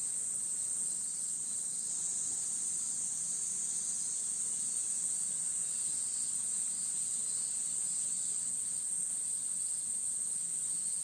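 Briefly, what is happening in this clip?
Steady, high-pitched chorus of summer cicadas buzzing without a break.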